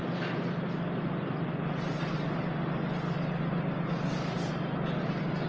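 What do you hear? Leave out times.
Steady low drone and hiss of vehicle traffic, with brief swells of hiss now and then.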